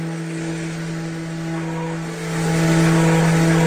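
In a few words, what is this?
orbital sander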